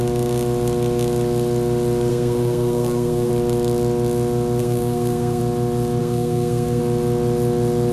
Soundscapes > Other
Acoustic Emission from a 500 kV Reactor Bank - Power Substation
Acoustic Emissions from Reactor Bank in a Power Substation (500 kV - 60 Hz). With low noise of Corona Discharge. - Recording date: May 13, 2025 - 15:30. - Recorder: Zoom, model H1N - Barreiras, State of Bahia, Brazil Citation: ARAUJO, R. L., Reactor Bank in a 500 kV Power Substation. Barreiras, Brazil.
Acoustic, Corona, Discharge, Electric, Power, Reactor